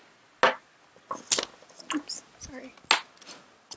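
Handling noise: a few sharp knocks and clicks, the loudest just over half a second in and another about three seconds in, with faint rustles and scrapes between, as a person settles back in front of the camera and its microphone.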